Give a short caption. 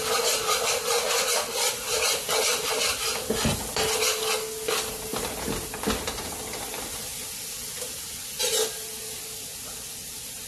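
A metal spoon scrapes and stirs curry masala frying in oil in a stainless steel pan, over a steady sizzle.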